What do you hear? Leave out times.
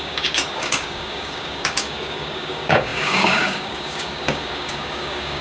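A drink bottle being handled, with a few light clicks.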